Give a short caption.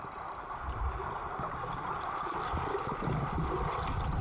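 Muffled churning and rushing of water heard from below the surface of a swimming pool, with the turbulence of children kicking and stroking past the camera.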